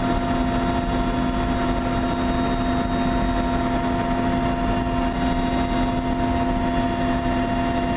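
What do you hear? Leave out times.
Steady drone of an aircraft in flight heard from inside the cabin: an even engine hum with several held tones over a constant rush of noise.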